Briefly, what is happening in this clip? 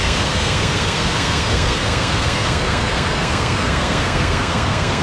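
River running high with a lot of water, rushing over rocks in a steady wash.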